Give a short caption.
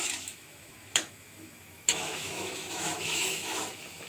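A metal spatula scraping and stirring through fish and potato curry in a metal pan.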